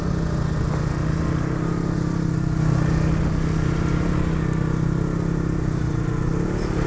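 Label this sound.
ATV engine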